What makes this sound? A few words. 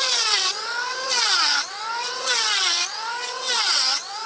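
electric planer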